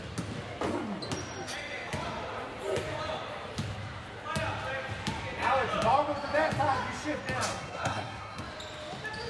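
A basketball dribbled on a hardwood gym floor, a run of sharp bounces, with voices calling out around the court, loudest in the middle of the stretch.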